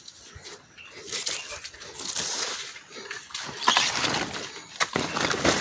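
Banana leaves rustling and scraping against the phone as it is pushed through the plants. It starts after about a second and a half and is loudest near the end.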